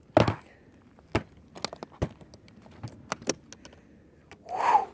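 Hard plastic pistol case set down on a table with a thud, then its latches and lid clicking open in several sharp snaps, with a brief scraping rustle near the end.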